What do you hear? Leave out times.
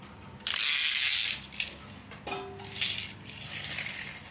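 Small toy cars being pushed across a hard tiled floor and knocked together: sharp clicks and knocks of die-cast and plastic toys.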